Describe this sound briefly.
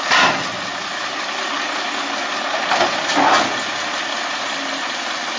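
Excavator diesel engine running steadily as the machine is manoeuvred, with a few brief louder noises over it.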